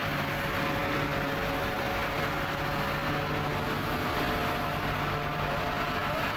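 Steady drone of heavy industrial machinery on a steel plant's casting floor: a constant hum with a couple of held, whining tones above it, unchanging throughout.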